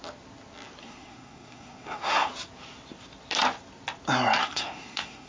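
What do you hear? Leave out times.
Paper being creased and folded against the edge of a metal ruler on a wooden tabletop: a handful of short rustles and scrapes.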